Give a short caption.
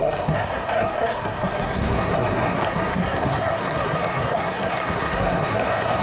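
Muffled underwater noise with scattered faint clicks and crackle.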